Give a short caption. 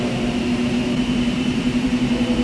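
Steady low hum with a faint hiss: the background noise of a small room.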